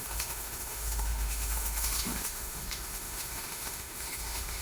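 Stick-welding arc from a Parkside PISG 120 D5 inverter welder burning a 2.5 mm electrode at about 76 amps: a steady crackling sizzle with sharp pops now and then. The arc is holding stable even on this low setting for the thicker rod.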